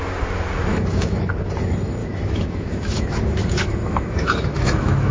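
Potted plants being handled and shifted, with scattered light clicks and knocks of plastic pots and rustling leaves over a steady low hum.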